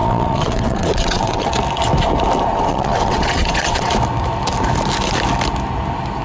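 Handling noise from a phone being moved and set up overhead: scattered rustles, scrapes and small clicks, over a faint steady whine.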